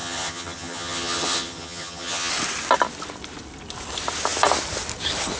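Small waves lapping and wind at the water's edge, with two short sharp sounds, about two and a half and about four and a half seconds in.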